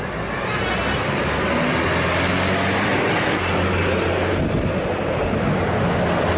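A large bus driving past, its engine a steady low hum under road and wind noise.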